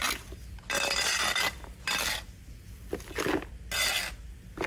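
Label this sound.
clinking objects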